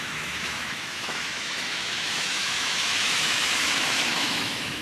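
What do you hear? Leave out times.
A vehicle going by.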